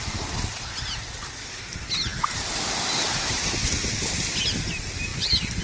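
Wind buffeting the microphone in a low rumble over the steady hiss of gentle surf, with a handful of short, high chirping calls scattered through.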